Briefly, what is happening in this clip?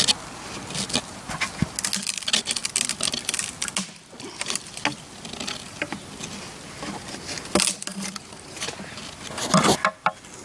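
Irregular small clicks and knocks, a few of them louder, scattered over a faint steady background.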